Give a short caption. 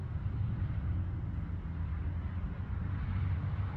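Steady, loud low rumble of an aircraft on approach to land.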